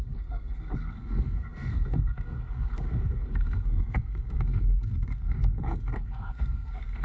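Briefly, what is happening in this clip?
River water rippling and lapping against a stand-up paddleboard drifting into the stony shallows, over a steady, loud low rumble on the microphone.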